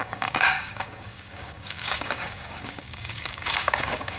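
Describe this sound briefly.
A Hot Wheels blister pack's plastic bubble and cardboard backing being torn open and crinkled by hand. Irregular crackles and sharp snaps run throughout.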